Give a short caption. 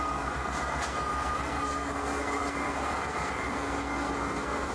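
Vossloh G2000 diesel-hydraulic locomotive's Caterpillar V16 engine running steadily as it hauls a freight train away.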